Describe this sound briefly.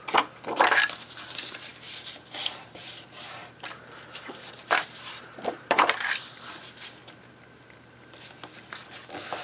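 Sheets of black cardstock being handled on a table: short irregular rustles, slides and light taps as the panels are shuffled and laid out.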